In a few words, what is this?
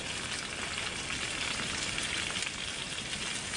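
frying pan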